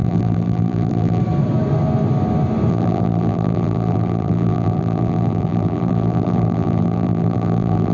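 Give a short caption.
Jet airliner engines heard from inside the cabin in flight: a loud, steady rumble and rush of air, with a high whine on top that shifts slightly in pitch a few times.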